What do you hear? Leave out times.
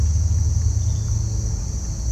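Steady, unbroken high-pitched insect chorus, like crickets chirring in summer grass, over a low steady rumble.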